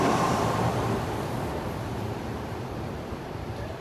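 Train passing through a rail station platform: an even rushing noise that fades steadily as it moves away.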